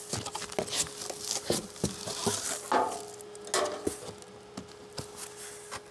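Cardboard shipping box being opened and unpacked by hand: scattered taps and knocks of flaps and contents, with two longer scraping rustles of cardboard about two and a half and three and a half seconds in. A faint steady hum runs underneath.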